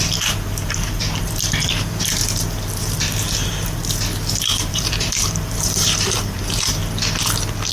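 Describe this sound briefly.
Close-up eating sounds of rice and chicken curry eaten by hand.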